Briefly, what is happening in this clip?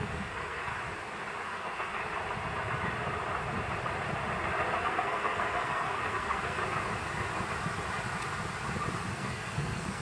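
Distant freight train hauled by a class E94 electric locomotive running by.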